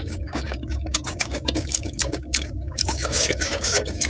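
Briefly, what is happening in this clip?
Close-miked eating of panipuri topped with green chillies: a steady run of crunching and chewing of the crisp puri shells, with wet sounds as the puris are dipped in the spiced water and taken in.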